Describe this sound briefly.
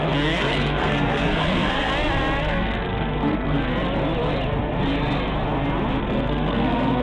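Several radio-controlled off-road buggies racing, their small two-stroke engines revving up and down and overlapping in a constant high-pitched drone.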